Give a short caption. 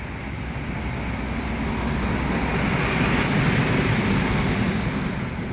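A train passing on the tracks.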